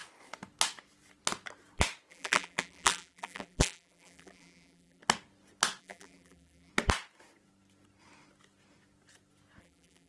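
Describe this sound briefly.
Plastic coin-tube lids in a silver-coin monster box being pressed and worked by hand: sharp clicks and snaps at irregular intervals, some loud and some faint.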